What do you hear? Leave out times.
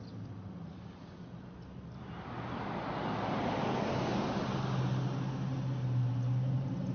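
Street traffic: cars pass by one after another.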